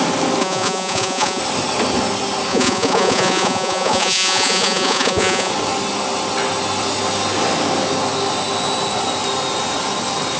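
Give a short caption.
Automatic chain-making machines running: a steady mechanical din with a few held tones.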